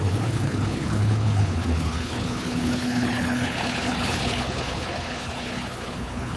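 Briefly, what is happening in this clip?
City street traffic.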